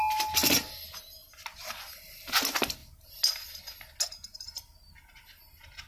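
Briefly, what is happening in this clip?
Small metal engine parts and a steel caliper clinking against each other and the bench as they are handled.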